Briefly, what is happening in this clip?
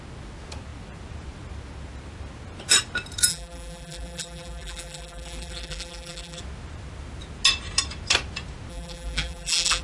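Small metal jig parts being handled and fitted: scattered sharp clicks and knocks of aluminium brackets, an aluminium extrusion and steel threaded rods touching each other and a glass worktop, with short stretches of scraping and rattling.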